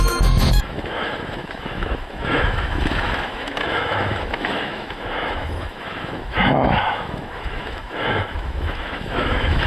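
Dog sled gliding over a snowy trail behind a team of huskies: an even hiss of the runners on snow, with wind on the microphone and one louder rush about two-thirds of the way in.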